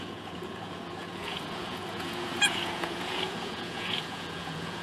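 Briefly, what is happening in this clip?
Plastic clicks and taps from a power window master switch assembly being pried and worked loose from a car door's armrest panel.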